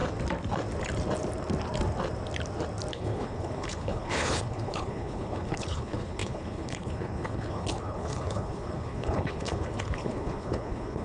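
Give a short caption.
Rice and curry being mixed by hand on a stainless steel plate and eaten: chewing and wet mixing sounds, with frequent short sharp clicks throughout.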